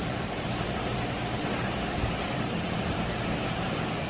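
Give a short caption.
Steady low mechanical hum and rumble with faint steady tones, much like distant road traffic, holding level throughout.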